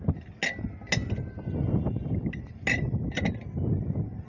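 A steel box spanner on a long T-bar clinking and scraping against a truck wheel hub as it is turned on a bolt: about five sharp metallic clinks with a short ring, and rough metal scraping between them.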